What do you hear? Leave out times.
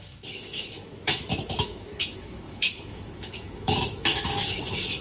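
Metal ladle scraping and striking a large wok as fried rice is stirred and tossed over a high flame. About seven sharp clangs at uneven intervals, some of them ringing briefly.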